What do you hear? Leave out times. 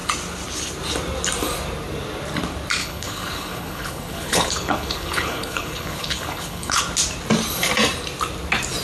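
Close-miked mouth sounds of eating an orange: wet sucking, smacking and chewing as the juice and flesh are sucked from the wedge, heard as scattered sharp clicks and smacks, a few louder than the rest.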